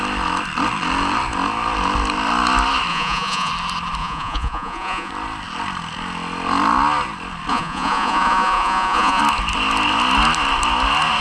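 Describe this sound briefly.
Motocross bike engine revving up and down as it is ridden round a muddy track, with the revs rising and falling through gear changes and corners.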